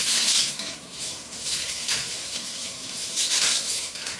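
A clear plastic bag crinkling softly in the hands as it is opened to take out a pair of sunglasses, in a few short faint rustles.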